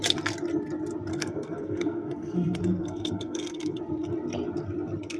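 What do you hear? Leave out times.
Light clicks and taps of kitchen things being handled at a mixing bowl.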